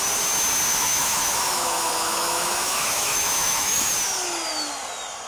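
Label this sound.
chainsaw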